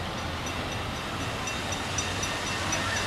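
Steady rush of water pouring and splashing from a water-park play structure, with a low steady hum underneath.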